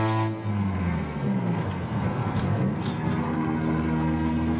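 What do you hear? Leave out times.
1987 Mazda RX-7's naturally aspirated 13B two-rotor engine with headers and straight pipes, heard from inside the cabin while accelerating moderately through the gears. The engine note climbs steadily in pitch and drops briefly at three gear changes.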